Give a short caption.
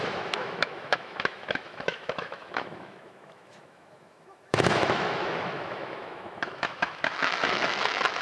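Fireworks display: dense, rapid crackling and popping from bursting shells and fountains, coming in waves that each start abruptly.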